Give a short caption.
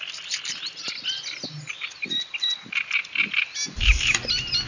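Small birds chirping and twittering in a calm ambience, with scattered light clicks.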